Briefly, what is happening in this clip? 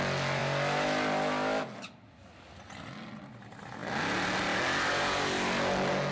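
Drag racing cars' engines at full throttle, launching and accelerating hard down the strip on test passes, each run rising steadily in pitch. The runs are broken by abrupt cuts to quieter, choppy idling.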